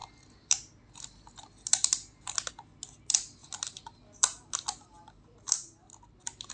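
Thin plastic lid of a small sauce cup clicking and crackling as fingers pry at it, a string of irregular sharp clicks.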